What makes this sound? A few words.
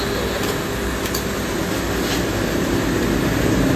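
background noise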